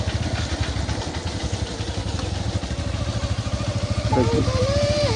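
Small commuter motorcycle engines running slowly at low revs, a steady fast low putter. A higher wavering tone joins about three and a half seconds in.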